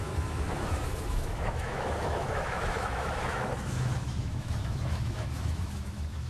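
Car engines and tyres churning loose dirt, with a deep steady rumble underneath and a hissing rush that is strongest midway, fading away near the end.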